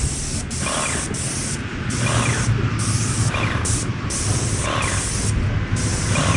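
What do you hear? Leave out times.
Spray gun hissing as finish is sprayed onto wooden parts, in passes that break off briefly and resume again and again as the trigger is released and pulled.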